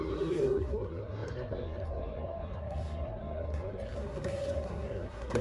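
A mini Whelen siren starts up, its single wailing tone rising in pitch for about two and a half seconds and then slowly falling. A short knock sounds near the end.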